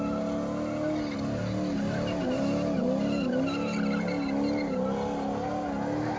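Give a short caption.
Cars doing burnouts and donuts: engines held at high revs with a wavering note while the rear tyres spin and squeal.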